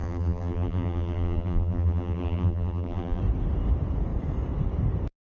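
Honda CT125 Hunter Cub's single-cylinder engine running steadily as the bike rides along, with wind noise over the microphone. The sound cuts off abruptly about four and a half seconds in.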